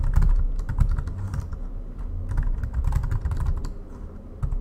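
Typing on a computer keyboard: two quick runs of key clicks, with a short pause about two seconds in and a few single keystrokes near the end.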